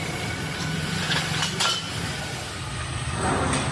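Geared slip-roll machine rolling steel strip into a rim hoop: a steady low machine hum, with two sharp metallic clanks of steel a little under two seconds in.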